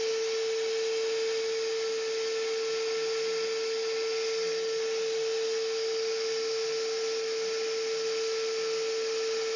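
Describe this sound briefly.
Vacuum cleaner switched on.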